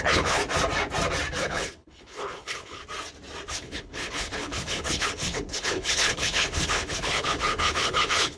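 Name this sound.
sanding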